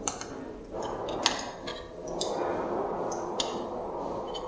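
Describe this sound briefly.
Irregular small clicks and light scraping from a steel caliper's sliding jaw being moved and closed on the edge of a thin sample disc to measure its diameter.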